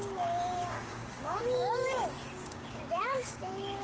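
A young child's high-pitched whining vocal sounds: a held note early on, then a few short whines that rise and fall.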